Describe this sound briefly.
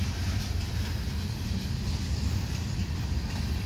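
Freight cars of a Kansas City Southern manifest train rolling over a grade crossing: a steady low rumble of steel wheels on rail.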